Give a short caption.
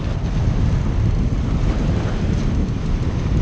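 Wind buffeting the microphone over small waves breaking and washing up a sandy beach.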